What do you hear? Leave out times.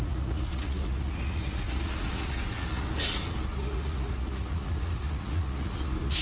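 Volvo B9TL double-decker bus droning steadily with its diesel engine running, cut through by three short 'pshhh' hisses.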